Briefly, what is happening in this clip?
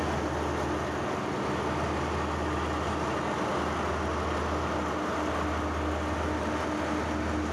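Steady low drone of an Alsthom diesel-electric locomotive with an MTU engine, working under power as it pulls a passenger train out slowly, with the coaches rolling past.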